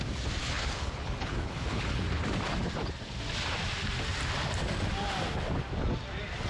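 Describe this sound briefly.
Wind buffeting the microphone over the rumble of a 40-foot Nortech boat running fast through big waves, with surges of spray and water slapping the hull several times.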